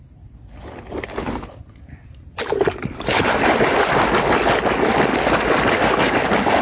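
A hand sloshing and splashing through muddy, foamy water in a plastic basin. It starts about two and a half seconds in after a quieter stretch and then runs on steadily.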